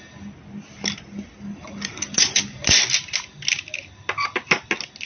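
Pencils being handled, clicking and tapping against each other and the tabletop: two sharp clicks between two and three seconds in, then a run of lighter clicks.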